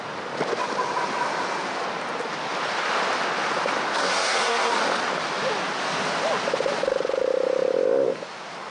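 Elephant seal giving a loud, pulsed, rasping belch-like call lasting about a second near the end, over a steady wash of surf and wind.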